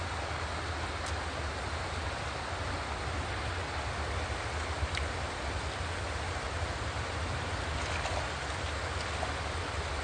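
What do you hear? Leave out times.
Steady rush of water flowing over the stones of a shallow river, with a steady low rumble underneath.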